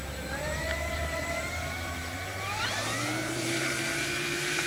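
Twin electric motors and propellers of an FMS P-38 Lightning RC model whining during its takeoff roll. Their pitch climbs sharply about three seconds in as the motors speed up for takeoff, then holds steady.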